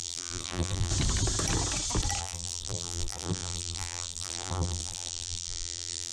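Footsteps and handling knocks from a handheld camera being carried at a walk: irregular dull thumps and rustles about once or twice a second, over a steady high hiss.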